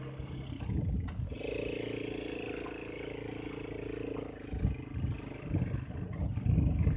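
ATV engine running under throttle on a dirt track, its note held steady for a few seconds, then irregular knocks and wind noise take over near the end.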